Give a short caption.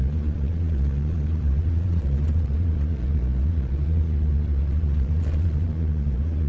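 Scania Irizar Intercentury coach in motion, heard from inside the passenger cabin.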